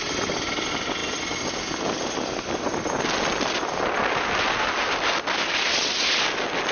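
Road traffic noise with wind buffeting the microphone, and a vehicle swelling past about five and a half seconds in.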